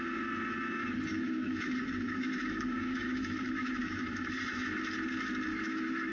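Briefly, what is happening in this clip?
Rally car's engine running hard at fairly steady high revs, heard from inside the cabin, with a constant patter of gravel clicks and tyre noise from the loose road surface.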